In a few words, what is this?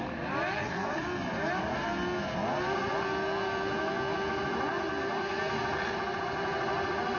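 racing kart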